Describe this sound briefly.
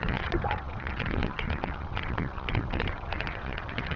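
Heavy rain falling on open water and on the kayak, heard as a steady, dense crackle of drop hits.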